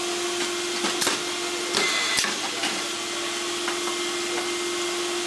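Vacuum tray seeder running with a steady hum and hiss from its vacuum, dropping pelletized tobacco seeds into plastic seedling trays. A few sharp clacks of plastic trays being handled sound over it, the loudest about two seconds in.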